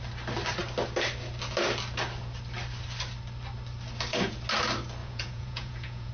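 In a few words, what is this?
knife cutting cardboard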